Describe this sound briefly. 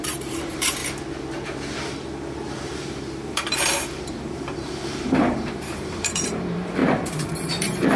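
Thin stainless steel rods clinking and knocking against each other and a metal jig as they are handled, in about ten irregular sharp knocks, over a steady low hum.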